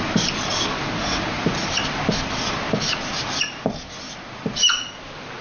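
Marker pen writing on a whiteboard: a run of short strokes, a few with a brief high squeak, over a steady hiss that drops about three and a half seconds in.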